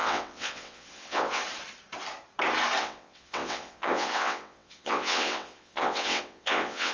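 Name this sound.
plastering float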